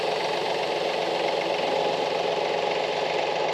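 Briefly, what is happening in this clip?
Compact tractor's engine running steadily at idle while its loader boom holds a metal roof panel.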